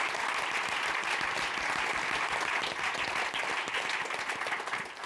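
Audience applauding: dense clapping from a room full of people, dying away near the end.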